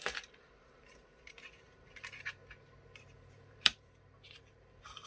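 Hands and small pliers working at a gadget's plastic-cased circuit board: faint scratching and light clicks, with one sharp click about three and a half seconds in. A faint low hum runs underneath from about one and a half seconds in.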